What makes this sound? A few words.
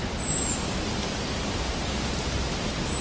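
animal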